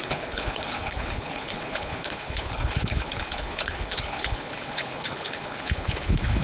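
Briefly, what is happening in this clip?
European badger eating at a feeding table: irregular wet clicks and crunches of munching.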